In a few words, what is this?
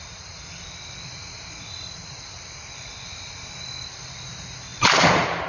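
pistol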